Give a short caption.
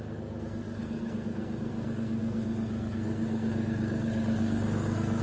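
A Toyota 3.4-litre V6 (5VZ-FE) breathing through a Flowmaster 50 Series muffler, started from cold.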